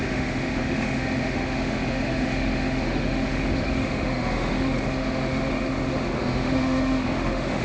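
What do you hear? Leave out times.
Manitou TLB 740S backhoe loader's diesel engine running steadily as the backhoe arm digs and lifts sand.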